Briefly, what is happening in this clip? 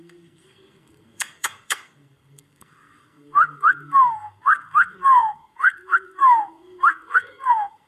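Indian ringneck parakeet whistling a short repeated phrase.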